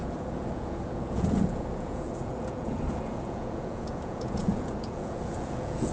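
Steady engine and road hum inside the cab of a Mercedes-Benz truck cruising on the highway, with a faint steady drone. There are a couple of soft bumps, one about one and a half seconds in and another about four and a half seconds in.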